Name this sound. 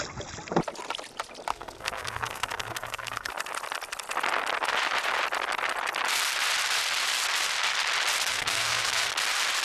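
rowboat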